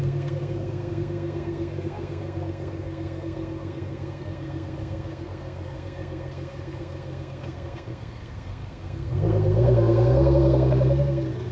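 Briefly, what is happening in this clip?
Sports car engines running with a steady low note.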